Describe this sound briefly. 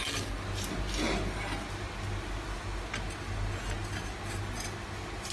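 Metal spatula scraping on a dosa pan in a few short rasping strokes, loosening the dosa from the hot iron, over a steady low hum.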